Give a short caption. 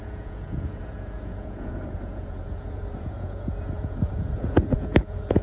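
Cat 308 mini excavator's diesel engine running steadily while it swings a strapped load.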